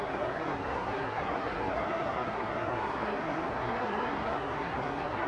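Steady roar of freeway traffic, an even rush of noise with no breaks or distinct events.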